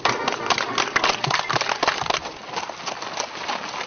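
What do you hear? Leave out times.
Audience applauding outdoors.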